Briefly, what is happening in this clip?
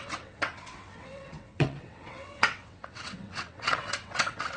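Wooden pepper mill being twisted to grind pepper.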